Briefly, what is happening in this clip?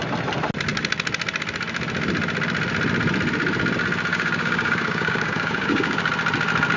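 Single-cylinder diesel engines of two-wheel walking tractors running with a diesel clatter, working through wet paddy mud.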